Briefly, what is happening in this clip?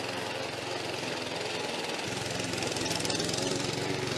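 Stihl RM 4 RTP petrol mulching mower running steadily while cutting long, rough grass about 10 to 12 inches tall.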